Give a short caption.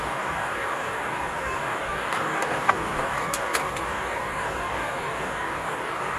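Heavy recovery truck's diesel engine running steadily at idle, with several short sharp clicks and clanks scattered through.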